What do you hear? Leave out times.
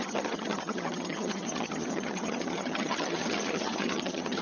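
Magni M16 gyroplane in flight, heard from the open cockpit: a steady mix of engine and wind noise.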